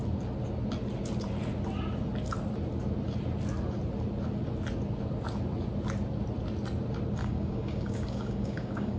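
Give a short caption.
A person chewing food close to the microphone: irregular small wet clicks and light crunches, over a steady low hum.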